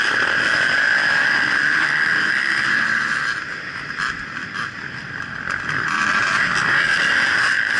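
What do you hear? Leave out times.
A pack of motocross dirt bikes racing at high revs, heard from an action camera on one of the bikes.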